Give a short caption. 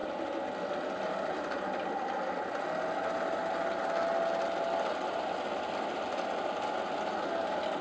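Mini lathe running steadily while turning a bolt blank's shaft down to 4.7 mm.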